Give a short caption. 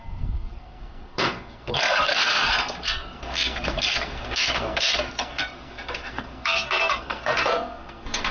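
Hand tools at work on a mini bike's bolts: metal clinks and knocks of wrenches and a ratchet, and loose nuts and bolts clattering as they are set down. The clicks come in irregular clusters with short busier stretches.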